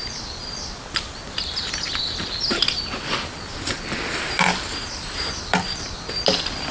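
Footsteps walking downhill on a mountain trail, one step about every second, the heaviest about four and a half seconds in. A bird sings quick runs of short, high, repeated chirps through the first half.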